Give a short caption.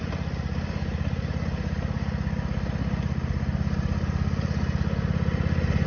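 John Deere Gator utility vehicle's engine running steadily as it tows a seeder past.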